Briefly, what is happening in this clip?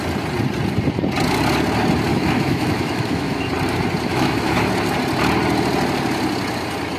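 Al-Ghazi Fiat 480 tractor's diesel engine running steadily.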